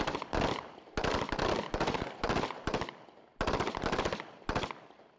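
Rapid 9 mm pistol fire from several M18 service pistols shot at once along a firing line: dense, overlapping shots in clusters with ringing tails. The firing starts just after the beginning and stops about a second before the end.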